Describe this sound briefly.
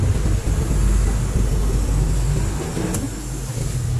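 Outdoor background noise.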